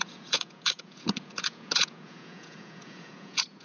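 Plastic tiles of a handheld 15 sliding puzzle clicking as they are pushed from square to square. There is a quick run of clicks in the first two seconds, a pause, then one more click near the end.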